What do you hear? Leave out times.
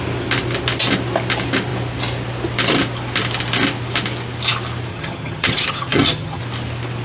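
Close-up mukbang eating sounds: chewing, lip smacks and wet mouth clicks as rice and fried egg are eaten by hand, coming irregularly, with a few louder smacks, over a steady low hum.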